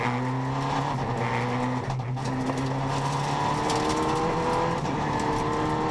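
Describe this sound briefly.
Citroën DS3 R3 rally car's turbocharged four-cylinder engine heard from inside the cockpit.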